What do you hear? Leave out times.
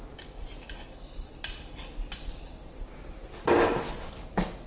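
Crinkling and tearing of a small clear plastic parts bag being opened by hand: scattered sharp crackles.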